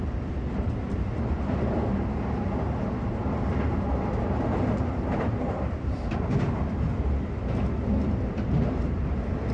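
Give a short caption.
Toei 5500 series electric train running, heard from inside the passenger car: a steady rumble of wheels on rail with rhythmic clacking over the rail joints.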